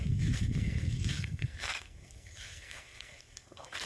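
Footsteps on dry desert ground, with a low rumble on the phone's microphone for the first half that then drops away, leaving a few faint steps.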